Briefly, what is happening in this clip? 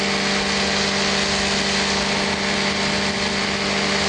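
Ultralight aircraft engine and propeller running at a steady cruise, with a constant drone.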